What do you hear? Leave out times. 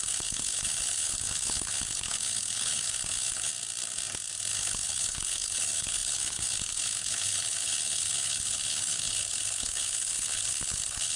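MAG (gas metal arc) welding arc running a vertical-up weld pass on steel plate: a steady crackling hiss full of small sharp pops.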